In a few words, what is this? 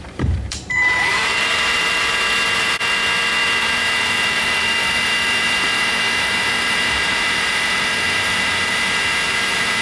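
heat gun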